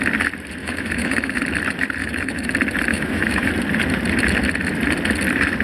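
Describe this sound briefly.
Mountain bike riding over a dirt track.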